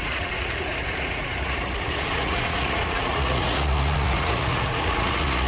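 Truck engine running with a steady low rumble, the deep drone growing heavier about four seconds in.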